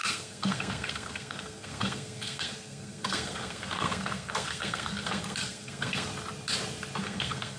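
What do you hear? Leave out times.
Computer keyboard typing in quick irregular runs of keystrokes with short pauses between them, over a faint steady hum.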